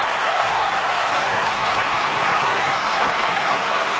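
Football stadium crowd cheering loudly and steadily after a touchdown.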